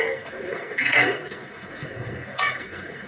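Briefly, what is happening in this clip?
A knife and fingers clicking and scraping on a stainless steel plate while thin khandvi strips are cut and rolled.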